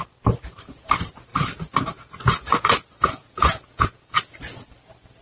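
Hand screwdriver driving a screw, with a washer under it, into the plastic housing of a steam iron: a run of faint, irregular clicks and ticks, about three a second, thinning out about four and a half seconds in.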